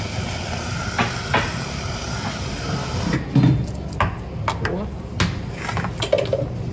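Aerosol can of whipped cream spraying with a steady hiss for about three and a half seconds, then cutting off suddenly. A few sharp clicks and knocks follow.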